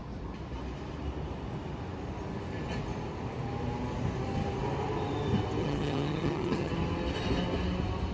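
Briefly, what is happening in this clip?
Hiroden 1900-series streetcar passing close on street-running track, its wheels rumbling on the rails and its motor whine rising in pitch.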